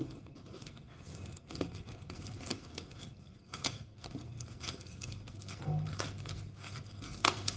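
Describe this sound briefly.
Kitchen handling sounds.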